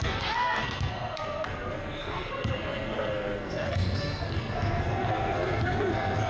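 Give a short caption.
A basketball being dribbled on a hardwood gym floor.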